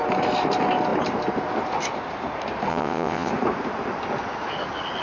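Loaded ballast hopper cars rolling past: steel wheels clattering and knocking on the rails, with steady squealing tones from the wheels and a brief higher squeal near the end.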